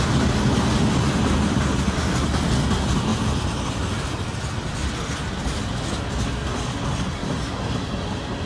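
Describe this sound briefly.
Freight train cars rolling past close by.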